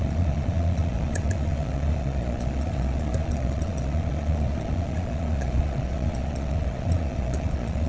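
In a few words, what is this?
background rumble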